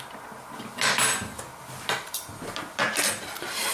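A plate and cutlery being handled on a kitchen worktop: a few sharp clinks and knocks, in pairs about one and three seconds in, with one between.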